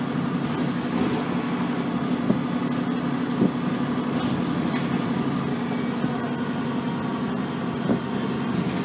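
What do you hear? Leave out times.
ADL Trident double-decker bus's diesel engine and transmission heard from inside the passenger saloon while underway: a steady drone with a whine that slides slowly in pitch as road speed changes, and a few short rattles from the body.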